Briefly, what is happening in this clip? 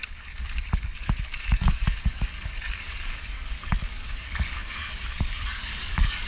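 Mountain bike descending a dirt forest trail, heard from a helmet-mounted GoPro: wind buffeting the microphone, tyres rolling over the dirt, and frequent knocks and rattles from the bike over bumps.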